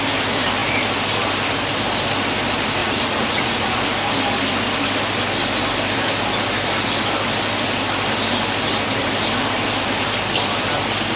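Steady background hiss of ambient noise with faint, scattered high chirps, like distant birds.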